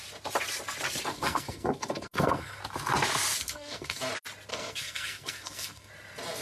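Chair squeaking several times in irregular creaks, the loudest about two and two and a half seconds in, with paper being slid and handled on a craft mat.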